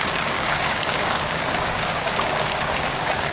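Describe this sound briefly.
Steady trickle of running water.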